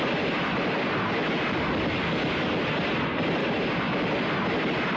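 A loud, steady rushing roar with no clear pitch, holding level throughout.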